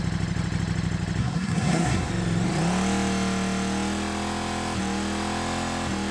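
KTM RC8R's V-twin engine idling, then revved up about one and a half seconds in and held high. Three times the exhaust note briefly cuts out and comes back: the quickshifter cutting spark as the shift lever is pressed, showing that it works.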